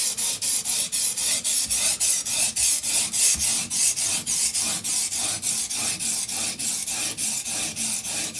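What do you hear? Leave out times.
A 220-grit stone on an Edge Pro Apex guide arm scraping along the steel edge of a chef's knife in a fast, even run of strokes as the edge is sharpened.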